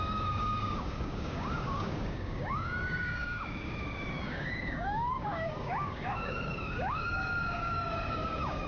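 Roller coaster riders screaming in the dark: several long, high screams that swoop up, hold and fall off, one after another and overlapping near the middle. Under them is the steady rumble of the coaster train running on its track.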